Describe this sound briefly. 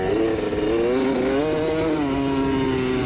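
Dirt bike engine running under way.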